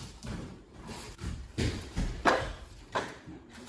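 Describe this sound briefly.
Cardboard packaging and plastic-wrapped food processor parts being handled and lifted out of the box: irregular rustles, scrapes and light knocks.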